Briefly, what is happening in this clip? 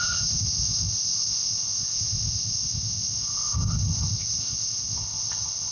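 An infant long-tailed macaque giving short calls that rise and fall, several times, over a steady high-pitched drone of insects.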